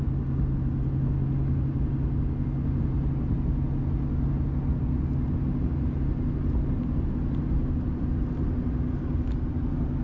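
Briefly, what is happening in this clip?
Steady truck-cabin engine and road rumble while driving.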